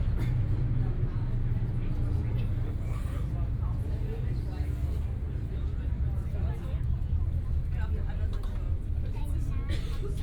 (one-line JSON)
{"title": "Berlin Wannsee - ferry boat departing, ambience", "date": "2014-12-06 14:00:00", "description": "Berlin Wannsee, public transport ferry boat ambience, ferry departing\n(Sony PCM D50, OKM2)", "latitude": "52.42", "longitude": "13.18", "altitude": "27", "timezone": "Europe/Berlin"}